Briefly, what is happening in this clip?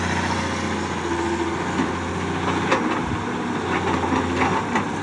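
Caterpillar hydraulic excavator's diesel engine running steadily under load, with a shifting hum as the hydraulics swing and raise the loaded bucket.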